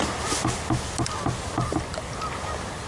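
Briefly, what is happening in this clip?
Fishing rod and baitcasting reel being handled in a kayak's rod holder.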